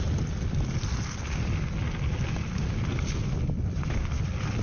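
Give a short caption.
Wind buffeting the microphone as a Haibike Nduro e-mountain bike rolls fast down a wet gravel trail. The low rumble runs steadily, broken by short clatters from the tyres and the bike over loose stones.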